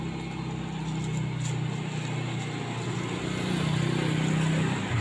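A motor vehicle engine running at a steady low pitch nearby. It grows louder from about three and a half seconds in, then drops in pitch near the end.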